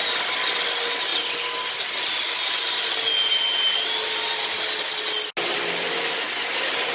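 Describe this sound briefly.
Electric angle grinder with a wood-carving disc running and cutting into a log, its motor whine wavering up and down in pitch as the disc bites into the wood.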